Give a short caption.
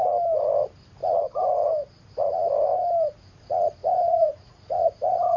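Spotted doves cooing.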